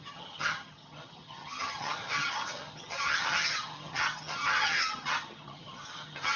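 Geese honking repeatedly, a string of short calls that come thicker in the second half.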